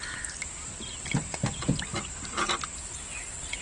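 Wet cherries being handled in a clay bowl: a few soft knocks and wet clicks. Crickets keep up a steady high chirring behind.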